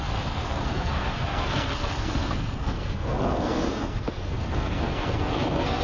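Wind buffeting the microphone of a camera moving fast downhill, with the steady hiss and scrape of snowboards sliding on groomed snow. The scraping swells about three seconds in, as a board digs in harder.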